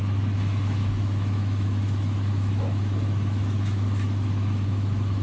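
Steady low mechanical hum under an even hiss from cabbage, carrot and sausage slices frying in a pan, with a few faint clicks about three and a half seconds in.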